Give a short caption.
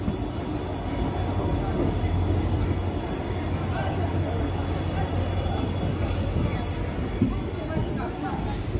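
Passenger train running on the track: a steady rumble with the wheels clicking and clacking over the rail joints.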